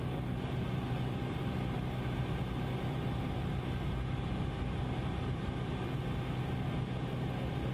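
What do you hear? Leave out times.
Helicopter noise.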